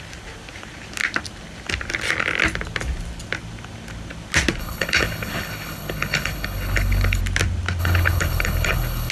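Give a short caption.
Clear plastic toy packaging crinkling and rustling as it is handled, with irregular small clicks and a few sharp snaps.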